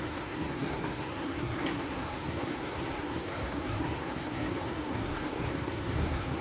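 Hot oil bubbling and sizzling steadily around a freshly added batch of Mysore bonda batter fritters being deep-fried.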